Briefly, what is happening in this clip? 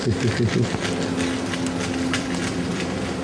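A steady low hum under crunching footsteps on gravel railway ballast.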